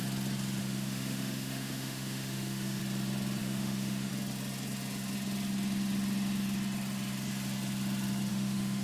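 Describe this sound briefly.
Small compact tractor engine running steadily at an even pitch, with slight swells in loudness.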